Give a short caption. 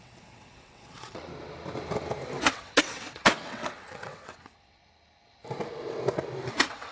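Skateboard wheels rolling on concrete, broken by sharp cracks of the board popping and landing, in a run of five or six short takes with brief silences between them.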